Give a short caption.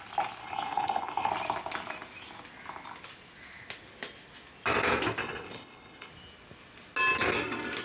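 Stainless-steel pots and cups knocking and clanking against each other and the stovetop, in several separate bursts.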